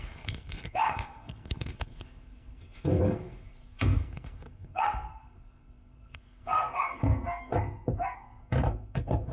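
A dog barking in short bouts, with sharp knocks and clicks in between.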